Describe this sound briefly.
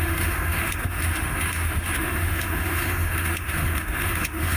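Riding a bicycle on an asphalt path, heard through a GoPro Hero 2 mounted on the seat post: a loud, steady low rumble of wind buffeting and road vibration, with small ticks throughout.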